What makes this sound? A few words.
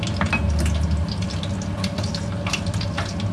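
water tap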